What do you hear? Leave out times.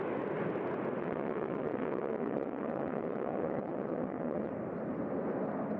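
Turbofan engines of a formation of fighter jets passing overhead.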